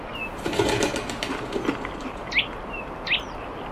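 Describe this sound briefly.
Small songbirds calling.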